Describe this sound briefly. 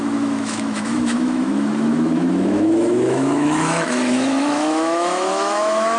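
Car engines revving and accelerating one after another, their pitch climbing and falling again and again.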